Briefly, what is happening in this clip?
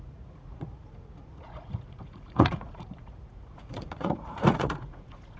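Canoe paddling: a few sharp knocks against the canoe's hull.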